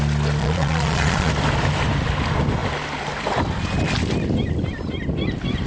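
Small sea waves washing over shingle at the water's edge, with wind buffeting the microphone. A steady low hum underlies the first half and stops about three and a half seconds in.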